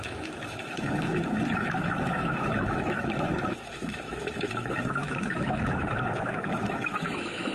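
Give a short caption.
Muffled underwater sound of a scuba dive: a scuba diver's exhaled regulator bubbles gurgling in irregular bursts over a steady watery hiss and hum. The sound changes abruptly a few times.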